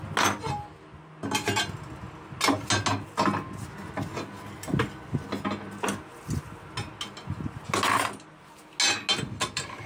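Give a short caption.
Gas torch flame running steadily, heating the steel trowel blade.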